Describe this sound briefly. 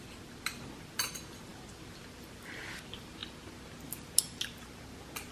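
Metal chopsticks clicking now and then while picking food out of a bamboo steamer: a handful of faint, sharp clicks over a low room hum.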